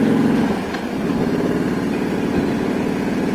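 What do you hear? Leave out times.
Harley-Davidson Heritage Softail Classic's V-twin engine running steadily at low road speed.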